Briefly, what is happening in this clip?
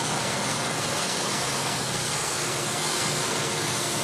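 Conrail diesel locomotives passing at speed with a freight train, engines running and wheels rolling on the rails.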